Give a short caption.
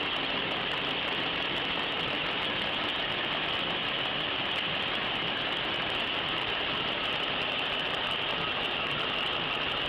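PCMC napkin machine running at steady speed, a constant loud mechanical din with a bright high hiss, as the paper web feeds through its rollers.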